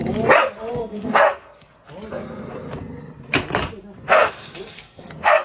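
A dog barking: about five sharp barks spread over the few seconds. It is the aggressive shelter dog being blocked off with a barrel.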